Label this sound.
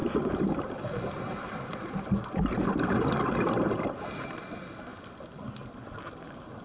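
scuba bubbles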